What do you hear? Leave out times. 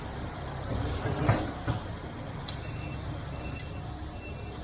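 Concrete mixer truck's diesel engine running at a steady low rumble.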